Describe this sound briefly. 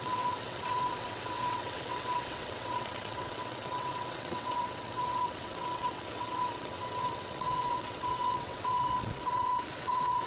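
A dump truck's reversing alarm beeping steadily in a regular series as the truck backs up, over the constant sound of its engine running.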